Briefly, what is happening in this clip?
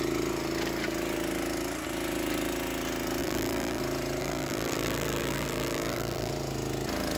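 Barreto hydraulic-drive rotavator's petrol engine running steadily under load as its tines churn through stony, rubble-filled topsoil.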